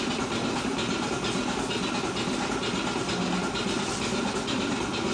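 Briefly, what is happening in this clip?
Goat milking machine running: a steady hum and hiss from the parlour's vacuum system, with a regular clicking pulse.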